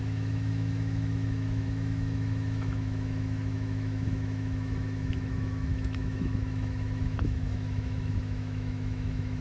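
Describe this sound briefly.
Exhaust of a 2021 Honda Civic Sport hatchback's turbocharged 1.5-litre four-cylinder, with its stock factory mufflers in place, idling steadily right after a cold start. The note is heard at the tailpipes and is not very loud or deep.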